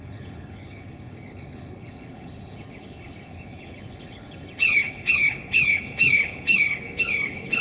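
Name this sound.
hawk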